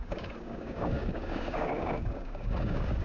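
Focus SAM2 enduro mountain bike riding down a dry, rocky singletrack: tyres rolling over loose stones and rock, with the bike rattling and knocking over the rough ground. A continuous rumble with uneven surges, loudest around two and a half seconds in.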